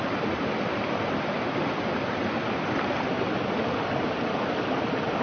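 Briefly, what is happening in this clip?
Steady rushing of a shallow river flowing over stones.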